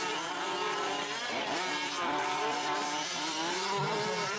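Small two-stroke gas engines of several 1/5-scale RC trucks running at once, each rising and falling in pitch as it revs up and backs off.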